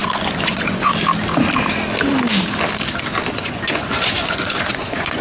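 Crunching and chewing of crispy deep-fried green papaya and carrot fritters, many quick sharp crunches one after another, with a short falling tone about two seconds in.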